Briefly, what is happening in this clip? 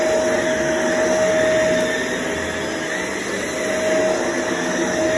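Stick vacuum cleaner running on carpet: a steady motor whine over the rush of suction. The sound swells and dips a little as the floor head is pushed back and forth.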